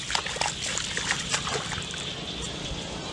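Splashing in shallow muddy floodwater: a quick run of wet splashes and slaps over the first two seconds, then only a steady hiss.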